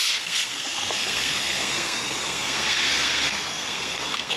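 Compressed air hissing out of a pipe-repair inflation packer (balloon) as its pressure is let off, deflating it once the patch has cured. The steady hiss swells about three seconds in and dies away near the end, with a few short clicks.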